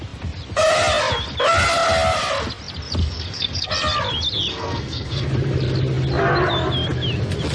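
African elephant trumpeting in four pitched blasts, the first two the loudest, over a low steady rumble in the second half.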